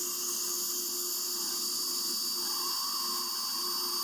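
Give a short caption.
Electric surgical micromotor with a contra-angle handpiece running steadily as its bur cuts bone around an impacted lower third molar.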